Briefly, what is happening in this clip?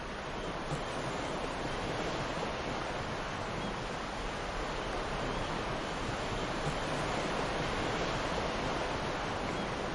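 Ocean surf: a steady wash of breaking waves with gentle slow swells in loudness.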